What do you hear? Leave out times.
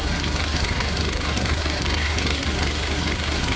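Diesel 4x4 engine running steadily with a knocking clatter, growing a little louder.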